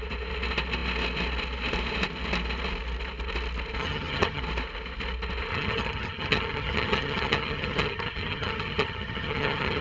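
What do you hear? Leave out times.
Wooden roller coaster train running at speed along its steel-topped wooden track, a steady loud ride noise, with wind buffeting the microphone at the front of the train.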